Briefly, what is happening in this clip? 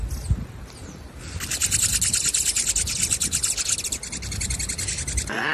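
Hummingbirds crowding a hand-held feeder: a few high chirps.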